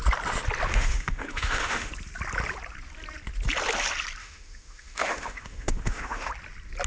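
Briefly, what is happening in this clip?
Water sloshing and splashing in a shallow creek in a string of uneven bursts.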